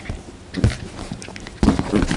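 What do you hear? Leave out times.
A small dog playing with a hand on a leather sofa.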